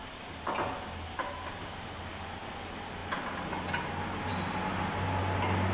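About six sharp metallic clinks and taps of hand tools against the car's front hub and suspension parts, a few ringing briefly, over a steady low hum.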